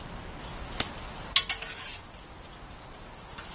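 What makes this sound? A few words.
kitchen utensils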